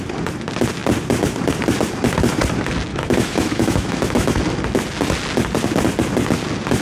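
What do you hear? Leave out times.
Fireworks display.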